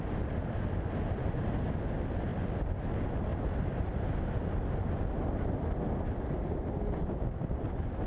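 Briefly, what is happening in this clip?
2001 Yamaha YZF-R1's 998 cc inline-four engine running at a steady pace while the bike is ridden. Heavy wind rush over the on-board microphone is mixed in.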